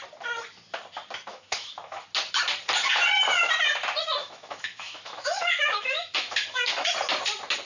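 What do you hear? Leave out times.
Ping pong ball clicking repeatedly off the table and paddles during play, with children's high-pitched voices calling out over it for much of the time.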